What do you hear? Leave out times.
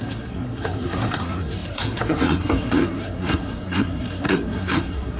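Close-up chewing of crunchy baked cornstarch chunks: crunchy bites with squeaky, rasping rubbing of the packed starch.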